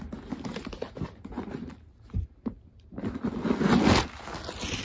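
Packing paper rustling and crinkling as it is pulled out of a handbag and crumpled, loudest about three to four seconds in.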